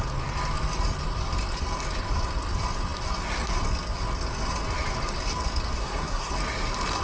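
Wind buffeting the microphone with tyre and road noise from a fixed-gear bicycle rolling on pavement: a steady, fluttering rumble.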